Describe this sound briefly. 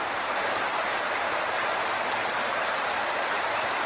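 Small stream waterfall pouring steadily into a pool, a constant even rush of splashing water.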